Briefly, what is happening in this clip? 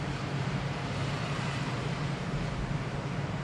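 A steady low background hum.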